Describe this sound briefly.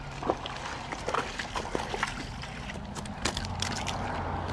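A hooked ladyfish splashing and thrashing at the water surface as it is reeled in on a spinning rod, with scattered sharp ticks over a steady low rumble.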